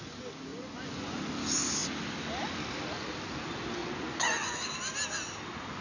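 City street traffic noise, with a vehicle's low steady drone for a few seconds and a short hiss near two seconds in. A sudden sharper sound with wavering pitch comes in at about four and a half seconds.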